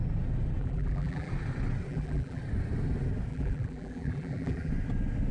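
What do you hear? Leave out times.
Street traffic in a slow-moving jam: a steady low rumble of car and motorcycle engines, with motorcycles passing close by.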